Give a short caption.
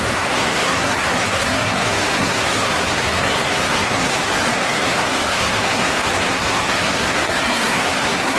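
Rain falling steadily, an even hiss with a few faint ticks of single drops.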